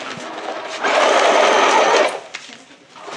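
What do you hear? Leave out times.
Tygatec Supersonic RC truck's electric motor and gearbox whirring in bursts as it tows a trailer loaded with another RC car.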